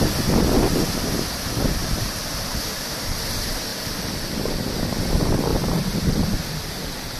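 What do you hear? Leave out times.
Heavy surf breaking and washing over rocks, with wind buffeting the microphone in irregular gusts.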